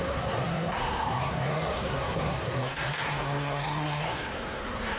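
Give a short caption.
Large sawmill band saw running.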